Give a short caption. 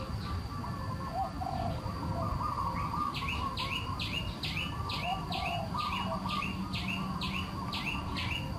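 Birds calling in an orchard.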